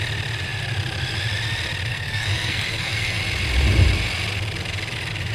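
RC car driving on asphalt, heard from on board: a steady low rumble from the tyres and drivetrain with a thin motor whine that wavers in pitch as the speed changes, and a brief low swell about three and a half seconds in.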